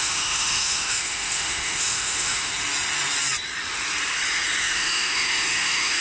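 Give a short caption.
Angle grinder cutting out a mortar joint between concrete blocks: a steady, loud grinding screech of the disc in the mortar.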